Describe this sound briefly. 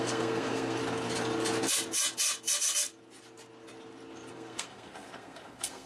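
Metal lathe running with a steady motor and gear hum while an external thread is cut.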